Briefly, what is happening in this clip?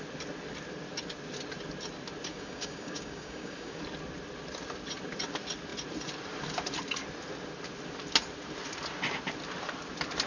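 Scattered small clicks and taps of a knife and fingers working potatoes over a metal bowl and pot.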